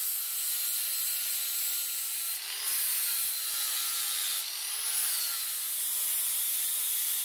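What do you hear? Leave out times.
Angle grinder with a flap disc grinding the hardened steel of an anvil, its pitch dipping and recovering again and again as it is pressed on and eased off.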